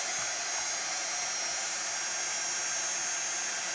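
Heat embossing tool (craft heat gun) running steadily: a loud, even rush of blown air with a steady high whine from the fan motor.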